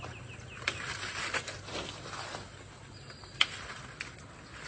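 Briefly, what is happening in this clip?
Hand pruning shears snipping cacao tree shoots, a few sharp clicks, with leaves and branches rustling as they are pulled and cut. Small birds chirp now and then in the background.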